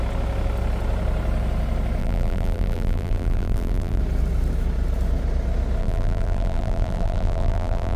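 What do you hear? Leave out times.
Compact excavator's diesel engine running steadily with its hydraulics working as it carries and lowers a boulder of about 1,500–2,000 pounds, a load at the limit of the machine's lifting capacity.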